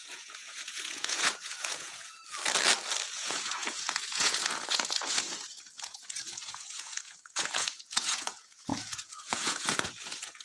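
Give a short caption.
Bubble wrap and plastic packaging crinkling and rustling irregularly as hands pull and tear it open.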